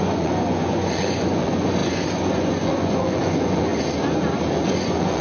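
Asphalt paver's engine and paving machinery running steadily as asphalt is laid, a loud, even mechanical noise.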